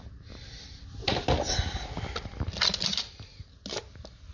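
Stainless steel draw latches on a hard bait cooler being flipped open, with several sharp metal clicks, then the lid being lifted.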